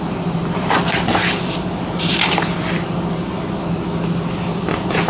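Pages of a large book being turned by hand: a few short paper rustles and flicks, over a faint steady low hum.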